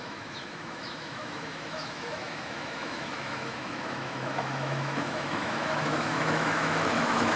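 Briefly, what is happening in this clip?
A passing vehicle.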